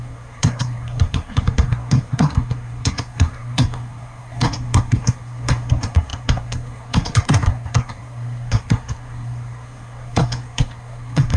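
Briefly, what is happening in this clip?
Typing on a computer keyboard: irregular runs of key clicks with short pauses between them, over a low steady hum.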